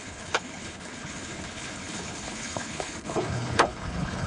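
Bacon sizzling in a pan over a campfire: a steady hiss with a couple of sharp pops early on. Towards the end come several light taps and one sharp crack as an egg is cracked, over a low rumble that builds up.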